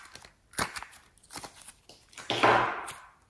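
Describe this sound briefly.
Soft glossy slime being pulled from its plastic tub and stretched by hand.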